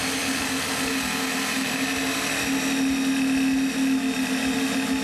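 Cordless 18-volt DeWalt reciprocating saw with a metal-cutting blade running steadily as it cuts through a rusted toilet tank bolt.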